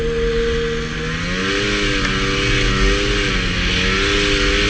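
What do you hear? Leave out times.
Arctic Cat snowmobile engine running under the rider as it crosses snow.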